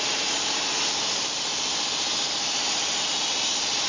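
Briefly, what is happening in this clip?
Glass-bottle beer filling line running: steady machine noise, mostly hiss.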